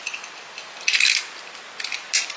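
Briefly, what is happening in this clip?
Light clicks and taps from handling small die-cast toy buses, scattered and irregular.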